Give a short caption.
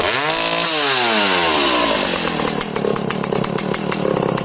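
Vintage Al-Ko 5500S chainsaw's two-stroke engine running, having started at the first pull after several weeks unused.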